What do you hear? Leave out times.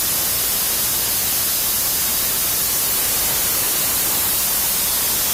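PlasmaCam CNC plasma torch cutting metal plate: a loud, steady hiss of the arc and air jet with no breaks.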